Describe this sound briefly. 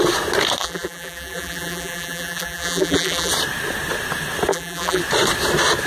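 Glossy paper catalogue pages being handled and turned, with several short rustles and crackles of paper.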